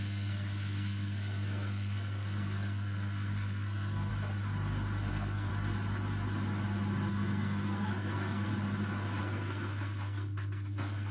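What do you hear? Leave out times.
Hoover Dynamic front-loading washing machine.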